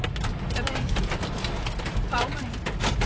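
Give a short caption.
Hail and heavy rain pelting a car's roof and windshield, heard from inside the cabin: a loud, unbroken clatter of countless hard hits over the rush of the downpour.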